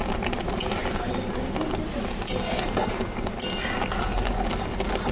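Semolina, water and sugar bubbling as they come to the boil in a steel karai, a continuous crackling and popping, with a few sharp clicks.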